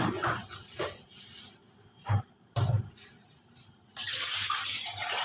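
Metal spoon scraping and stirring dry ground spices on a ceramic plate, starting about three and a half seconds in and going on steadily. A few brief, faint sounds come before it.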